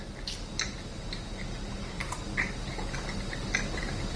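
A person chewing a bite of carrot cake: soft, wet mouth clicks and smacks scattered irregularly, over a steady low hum.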